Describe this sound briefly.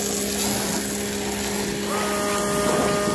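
Greenworks electric pressure washer running, a steady motor and pump hum under an even hiss of foam cannon spray.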